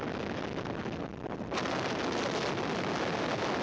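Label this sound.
wind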